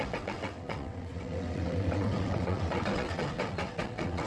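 Hydraulic rock breaker on an excavator hammering into rock in rapid, evenly spaced blows, easing off for a moment mid-way, over the steady low hum of the excavator's engine.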